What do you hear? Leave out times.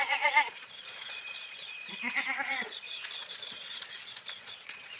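Goats bleating.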